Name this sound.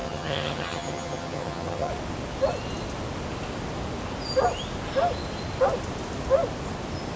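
animal calls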